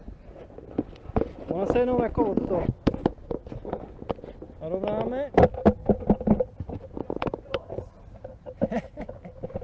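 A man's voice calling out twice without clear words, among knocks, taps and rubbing from an action camera being handled.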